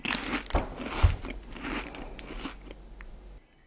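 Someone biting into and chewing a KitKat wafer bar: crisp, crackly crunching that thins out and stops about three and a half seconds in.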